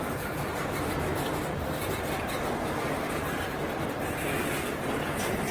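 Double-stack intermodal container well cars rolling past with a steady rumble of wheels on rail. A couple of sharp clanks come about five and a half seconds in.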